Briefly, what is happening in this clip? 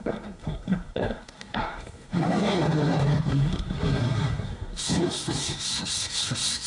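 Rubbing and wiping on MDF and acrylic pieces with a cloth, in several stretches, with scattered knocks and clicks as the parts are handled and fitted together.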